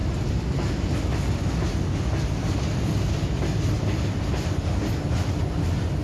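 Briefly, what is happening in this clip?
Covered goods wagons of a long freight train rolling past at speed: a steady, loud rumble of steel wheels on the rails, with a clatter of wheels over the rail joints.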